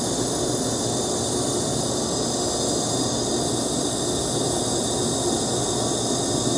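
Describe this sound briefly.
Steady hiss of an IPG LightWELD XR handheld laser welder with wire feed running a bead along an aluminum joint, with a few faint ticks along the way.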